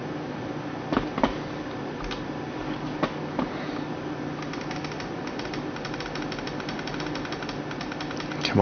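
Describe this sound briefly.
Steady hum of a computer fan.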